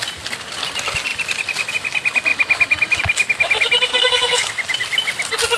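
A goat bleating faintly, briefly about four seconds in and again just before the end, over a high, rapid trill that runs most of the way through and slowly falls in pitch.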